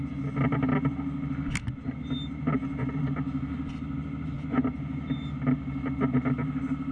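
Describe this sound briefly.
Tractor engine running steadily under load, heard from inside the cab while it tows a forage harvester.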